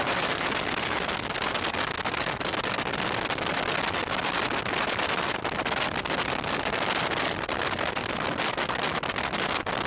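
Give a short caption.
Wind rush and road noise of a car moving at highway speed, a loud, steady rushing hiss.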